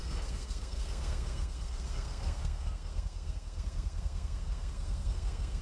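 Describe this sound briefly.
1952 Fordson E83W pickup's 1172 cc side-valve four-cylinder petrol engine idling, running on its first start after more than four years laid up.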